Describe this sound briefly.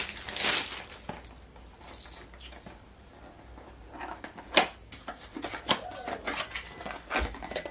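Plastic wrapping crinkling and a paper perfume box being handled and opened.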